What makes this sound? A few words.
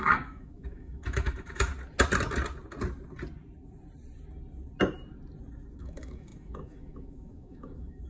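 blender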